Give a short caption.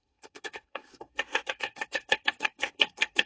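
Kitchen knife chopping red onion on a wooden cutting board.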